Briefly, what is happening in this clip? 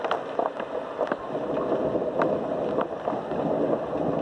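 Heavy rain pouring steadily.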